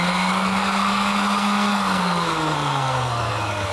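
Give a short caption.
Hofer Workzone corded random orbital sander running unloaded.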